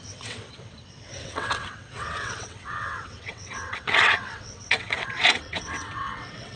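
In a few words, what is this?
bird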